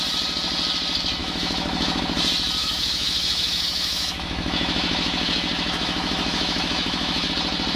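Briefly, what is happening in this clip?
Stationary single-cylinder diesel engine running steadily, driving a circular saw blade that rips lengthwise through coconut-wood beams, a continuous high cutting hiss over the engine's even beat.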